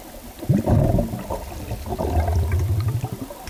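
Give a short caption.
Underwater sound heard through a camera's waterproof housing: faint crackling and scattered clicks.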